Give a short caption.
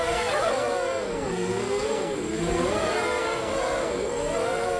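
QAV250 FPV racing quadcopter's brushless motors and propellers on a 4S battery, heard from the onboard camera.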